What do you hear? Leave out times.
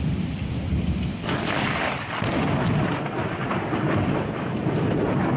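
Thunderstorm: steady rain falling throughout while thunder rumbles in several rolling swells.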